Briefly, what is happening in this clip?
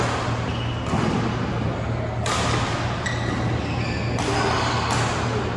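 Badminton hall sound.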